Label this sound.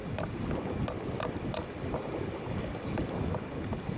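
fishing reel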